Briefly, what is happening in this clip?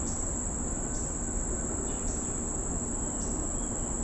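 Steady high-pitched chorus of crickets and other night insects in late-summer woods.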